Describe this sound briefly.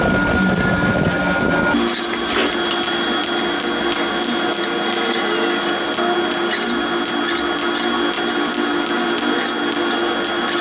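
Light metallic clicks and taps as a thin stainless-steel part is handled on a steel welding table, over a steady workshop hum.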